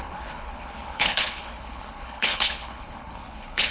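Three shots from a Remington 1911 RAC CO2 blowback BB pistol, about a second and a quarter apart, each sharp crack followed about a fifth of a second later by a second crack as the BB strikes the window glass.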